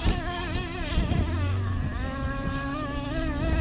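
A nitro RC truck's small two-stroke glow engine buzzing at high revs, its pitch wavering up and down with the throttle and then holding steadier from about halfway. A couple of knocks come right at the start.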